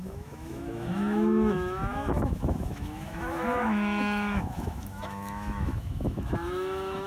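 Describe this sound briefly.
A herd of black Angus cattle mooing over and over, several animals calling at different pitches, some calls long and curving up and down.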